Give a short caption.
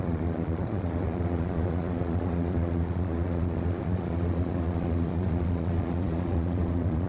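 Sea surf breaking and washing up a sandy beach, a steady rushing with wind rumbling on the microphone.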